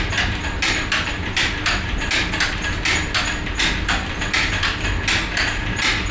enscherange, rackesmillen, belt drive
Inside the historical mill, in a room at the ground floor directly behind the mills running water wheel. The sound of the bell drive running with a constructed imbalance here that operates the mechanics in the first floor.
Endcherange, Rackesmillen, Riemenantrieb
Innerhalb der Mühle in einem Raum im Erdgeschoss direkt hinter dem laufenden Wasserrad. Die Känge des Riemenantriebs der hier mit einer Unwucht konstruiert die Maschinerie im 1. Stock antreibt.
La roue du moulin. Le bruit de l’eau qui s’accumule dans les espaces de la roue à aubes et qui commence à actionner la roue.
23 September 2011, 19:09